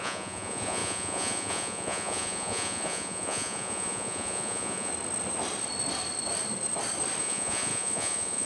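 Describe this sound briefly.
Freight train of container-carrying flat wagons rolling past during shunting, wheels clattering over the rail joints in a steady run of clicks.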